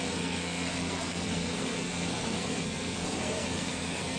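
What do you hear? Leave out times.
Self-service car wash's high-pressure pump running steadily: a constant hum with two low steady tones under a hiss of spray.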